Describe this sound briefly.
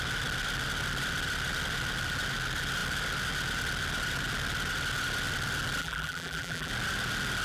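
Indian 101 Scout's side-valve V-twin engine running steadily under way, with a steady high-pitched whine above the low engine note and a constant rush of wind noise.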